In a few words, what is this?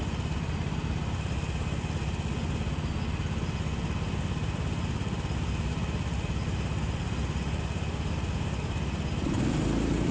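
go-kart engine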